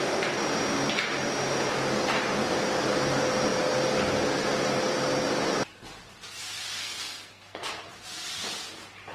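Canister wet-and-dry vacuum running steadily with a thin whine, sucking up dust from a tiled floor, then cutting off abruptly about five and a half seconds in. After that, a brush swishes against a wall in a few separate strokes.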